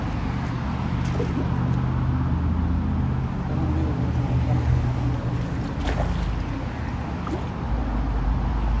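Low, steady vehicle rumble, with a few faint clicks.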